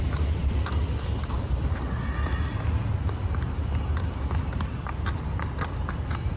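A Thoroughbred horse's hooves clopping at a walk on packed gravel, irregular light footfalls, over a low steady rumble.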